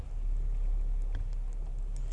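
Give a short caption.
Wind buffeting the camera microphone: a steady low rumble, with a few faint ticks.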